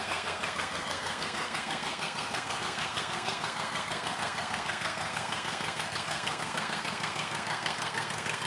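2018 Harley-Davidson Forty-Eight's air-cooled 1200 cc V-twin idling steadily through Vance & Hines aftermarket pipes, with an even, loud pulsing beat.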